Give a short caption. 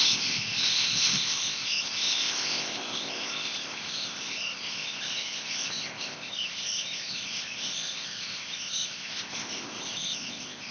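A flock of cockatoos screeching without a break, many harsh calls overlapping into one continuous din.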